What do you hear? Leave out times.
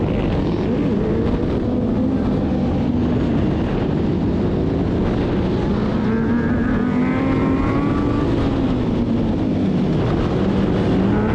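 Suzuki sport quad's engine under the rider, revved up and down over and over.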